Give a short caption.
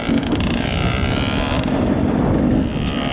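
Enduro dirt bike engines running at low revs on a rocky climb.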